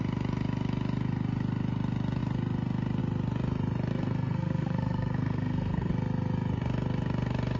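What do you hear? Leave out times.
MachPro MP-S300 tracked mini skid steer loader's engine running steadily as the machine drives and turns.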